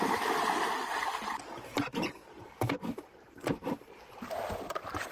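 Water splashing and churning as a person lunges through shallow sea water, for about two seconds. After that it goes quieter, with a few sharp knocks.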